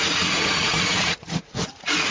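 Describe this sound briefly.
DeWalt 18 V cordless reciprocating saw cutting through the rubber sidewall of a car tyre, running steadily.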